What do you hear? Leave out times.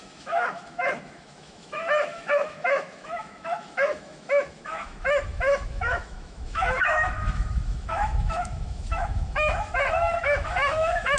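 Rabbit beagles baying in quick, repeated cries as they run a rabbit.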